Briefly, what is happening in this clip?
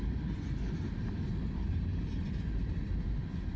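CSX freight train cars rolling past: a steady low rumble of wheels on the rails with clickety-clack over the rail joints.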